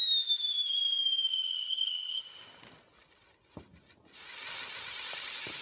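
Fireworks: a loud firework whistle lasting a little over two seconds, its pitch sinking slowly. A short pop comes about three and a half seconds in. From about half a second later, a ground fountain gives out a steady hissing spray of sparks.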